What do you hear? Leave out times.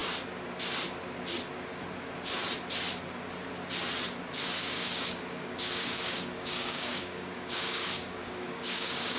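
Gravity-feed air spray gun spraying paint in quick trigger pulls.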